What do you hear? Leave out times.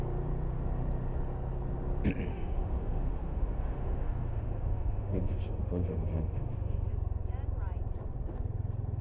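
Motorcycle engine running at low riding speed, heard from the bike itself, its note stepping up and down a few times with the throttle.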